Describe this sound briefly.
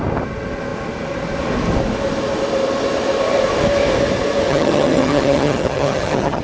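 Passenger train hauled by a Siemens Vectron electric locomotive passing close alongside on the next track.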